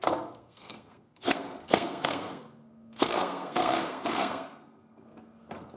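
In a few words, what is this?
impact driver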